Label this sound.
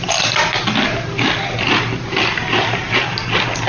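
tortilla chip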